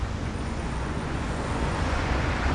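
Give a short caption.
Road traffic ambience.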